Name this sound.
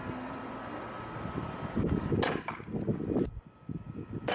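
toy blaster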